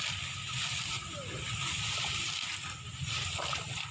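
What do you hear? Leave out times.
Dry rice stalks rustling and crunching as they are cut and gathered by hand.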